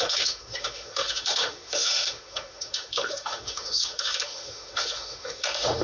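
Seawater lapping and slapping against the hull of a small outrigger boat in irregular short splashes, with a few light clicks.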